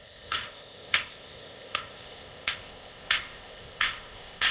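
Knife slicing a peeled banana into small pieces on a plate, the blade clicking sharply against the plate about every two-thirds of a second, seven times.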